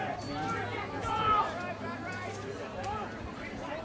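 Indistinct talking of spectators near the camera: several voices chatting with no clear words.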